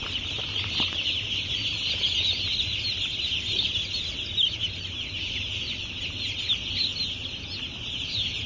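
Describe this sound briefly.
Dense chorus of many young chicks peeping shrilly.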